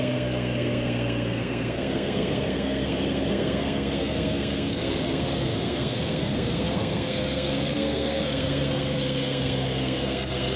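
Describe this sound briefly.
Motorcycle engine running at road speed.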